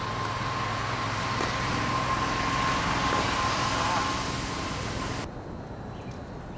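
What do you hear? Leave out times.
Tennis racket strikes on the ball.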